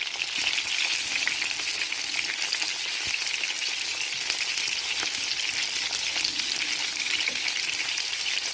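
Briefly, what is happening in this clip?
Beef köfte patties frying in oil in a pan: a steady sizzle with fine crackling. The patties are browned and nearly done.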